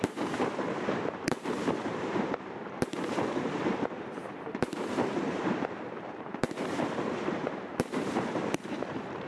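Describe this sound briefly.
Professional category-4 fireworks display.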